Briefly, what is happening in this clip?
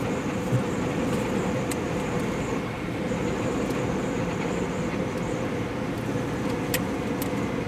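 Car driving, its steady engine and road noise heard from inside the cabin, with a faint steady hum and a few scattered sharp ticks.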